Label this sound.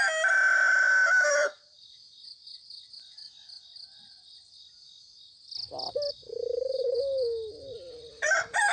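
rooster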